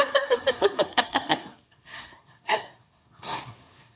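Two people laughing hard, a quick run of ha-ha pulses that trails off after about a second and a half into breathy wheezes and gasps.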